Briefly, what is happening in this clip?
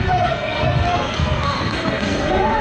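Basketball bouncing and being dribbled on a hardwood gym floor, with overlapping shouts and chatter from players and spectators in a large gym.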